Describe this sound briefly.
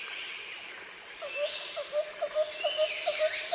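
Several birds calling over a steady insect drone.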